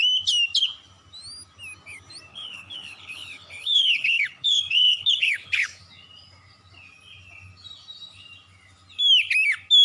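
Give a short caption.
Oriental magpie-robin singing in full voice.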